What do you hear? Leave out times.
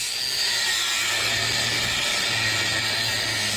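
Angle grinder with a cutoff disc cutting through the steel shell of a condenser fan motor, running steadily under load.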